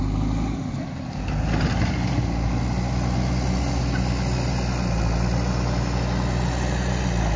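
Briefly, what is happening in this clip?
JCB ecoXcellence backhoe loader's diesel engine running steadily under load while the front loader works.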